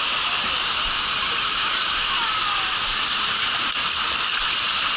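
Steady rushing hiss of shallow water flowing fast down a concrete water-ride channel around riders in inner tubes, with faint distant voices. A couple of brief sharp splashes come about three and a half seconds in.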